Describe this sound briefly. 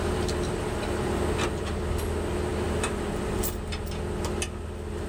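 Heavy truck engine idling steadily, with scattered sharp metallic clinks and clicks of tow chain and hooks being handled against the steel frame and crossbar.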